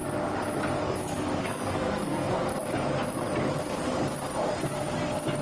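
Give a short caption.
Veneer peeling and clipping lathe and the plywood-mill machinery around it running.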